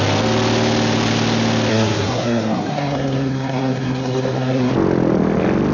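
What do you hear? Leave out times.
Single-engine propeller crop-duster running as it moves along the ground, its engine note rising and falling a few times.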